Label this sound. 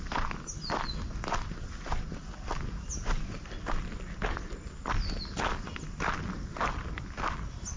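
footsteps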